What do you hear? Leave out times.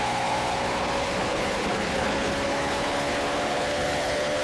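Race car engine heard from inside the cockpit, running hard at speed.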